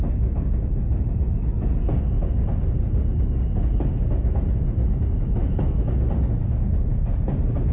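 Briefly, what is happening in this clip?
New York City Subway R142/R142A train pulling out and running past.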